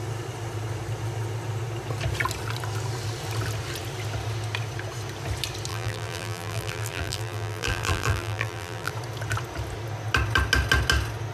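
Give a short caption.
Water being poured into a pot of fried mutton and potatoes to make the broth.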